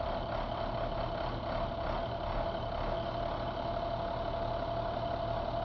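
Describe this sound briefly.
2007 International DT466E inline-six turbo diesel engine starting.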